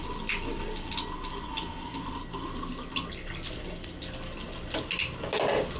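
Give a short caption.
Water running from a bathroom sink tap.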